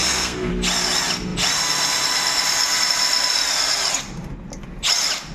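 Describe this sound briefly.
Cordless drill boring out a seized bottle-cage bolt and its spinning rivnut in a bike frame, the bit cutting metal. It runs in short trigger bursts.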